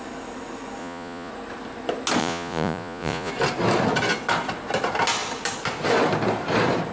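Locking welding clamps being unclamped and shifted on a thin stainless steel tank: about two seconds in, a run of sharp, irregular metal clicks and clanks begins and goes on until near the end.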